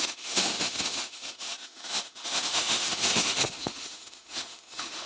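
Black plastic carrier bag crinkling and rustling in irregular bursts as it is handled, with a freshly caught fish put into it; loudest a little past halfway.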